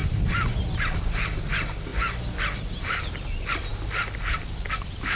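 An animal calling over and over in a steady rhythm, about three short calls a second, over a low rumble.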